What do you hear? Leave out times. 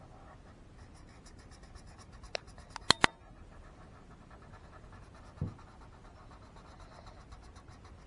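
Felt-tip colouring pen scratching on paper in quick back-and-forth strokes, colouring in a drawing.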